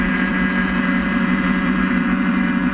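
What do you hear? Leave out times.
Onboard engine of a small racing vehicle running hard at speed.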